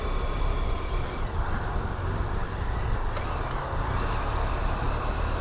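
Steady riding noise from a BMW F800GT motorcycle: wind rushing over the microphone as a loud, low rumble, with the bike's 798 cc parallel-twin engine running underneath.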